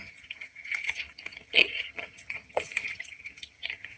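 Close-up biting and chewing of a large burrito: faint tearing of the soft tortilla and wet mouth clicks, with one sharper crunch just under two seconds in.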